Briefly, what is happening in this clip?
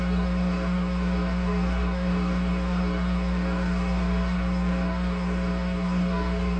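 Steady electrical mains hum with many evenly spaced overtones, unchanging throughout, and a few faint clicks.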